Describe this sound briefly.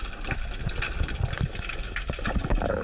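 Underwater ambience picked up by a diving camera.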